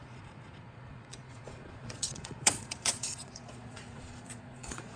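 Sharp clicks and light scrapes from handling a small snap-off utility knife while trimming vinyl wrap: a quick run of clicks about two seconds in and a couple more near the end, over a steady low hum.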